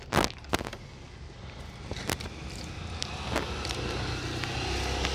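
A car passing on the street, its engine and tyre noise rising over the last few seconds. In the first half, a few sharp cracks as termite-eaten wood is broken away by hand.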